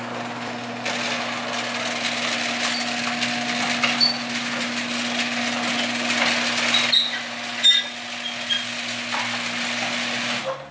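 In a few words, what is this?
car engine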